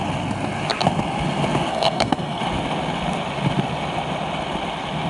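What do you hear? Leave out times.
Penny-style plastic cruiser skateboard rolling on a concrete sidewalk.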